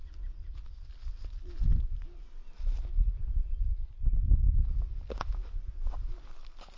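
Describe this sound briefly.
Dry leaf litter rustling and crackling under hands and feet as morel mushrooms are picked from the forest floor, over a low rumble of wind or camera handling on the microphone.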